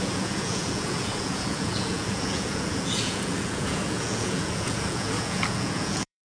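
Steady background noise with a low hum and a few faint ticks and rustles. The sound drops out to silence for about half a second near the end.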